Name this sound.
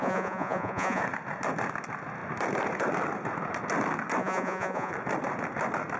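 blunderbuss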